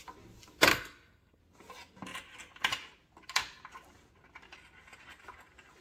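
Knocks and clicks of flat-pack furniture parts being handled and fitted during assembly: one sharp knock about half a second in, a few lighter clicks after it, then faint rustling.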